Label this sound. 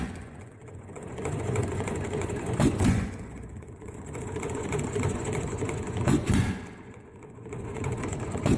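gas engine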